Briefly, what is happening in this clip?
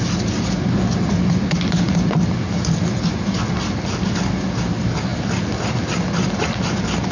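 A wire hand whisk stirs a runny egg mixture into flour in a stainless-steel bowl, making soft scraping and many small irregular clicks of the wires against the metal.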